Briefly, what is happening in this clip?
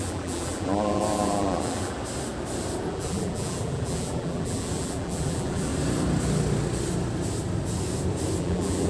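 Compressed-air paint spray gun hissing as paint is sprayed, the hiss breaking off and resuming many times with the trigger pulls, over a steady low hum.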